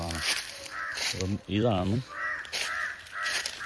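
A bird giving a run of short, evenly repeated calls, with a man's voice briefly heard over it.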